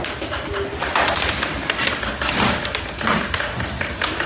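Irregular taps, knocks and crackles from the wood fires under a row of big pilaf cauldrons (kazans), with kitchen clatter.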